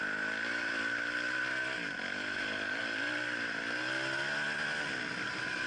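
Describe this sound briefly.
Trail motorcycle engine revving up and down as the bike rides a dirt track, the pitch rising and falling with the throttle, over a steady high whine.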